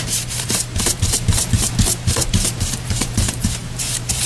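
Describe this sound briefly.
Stiff flat paintbrush dry-brushing paint onto a bunny cut-out: quick, scratchy strokes of dry bristles dragged over the surface, many in a row.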